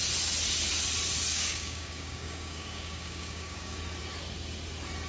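Mazak Nexus 510C vertical machining center's spindle running at 2000 RPM, a steady machine hum with a faint whine. A loud hiss starts just after the beginning, lasts about a second and a half, then stops.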